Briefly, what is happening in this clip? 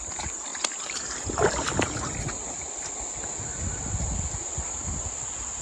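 Steady high-pitched chirring of insects.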